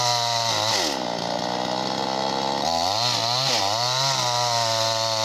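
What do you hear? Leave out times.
A 58cc two-stroke chainsaw with a 20-inch bar running at high revs through wood, its pitch wavering as the chain takes the load.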